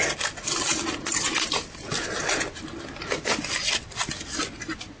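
A packet of incense sticks being handled and opened: close, quiet crinkling and tearing of the packaging with many sharp crackles, which stops about four and a half seconds in.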